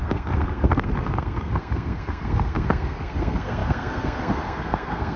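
Road noise of a moving car with wind buffeting the microphone, a steady rumble with crackling gusts. No siren.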